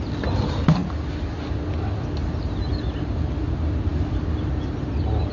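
A single sharp click about half a second in over a steady low rumble.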